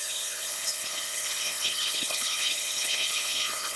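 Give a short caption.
Makita angle grinder spinning a wire wheel brush against rusted sheet steel: a steady motor whine over a harsh hissing scrape as the wire strips rust and paint, the whine wavering slightly in pitch as the brush is pressed on and eased off.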